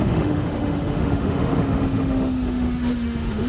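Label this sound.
motorcycle engine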